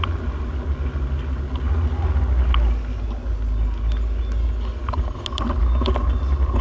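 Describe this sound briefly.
Bicycle rolling over pavement.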